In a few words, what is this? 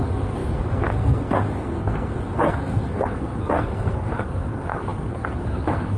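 footsteps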